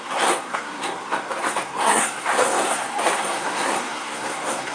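Irregular rustling and scuffing with light knocks, the noise of movement close to the microphone as the camera is carried about.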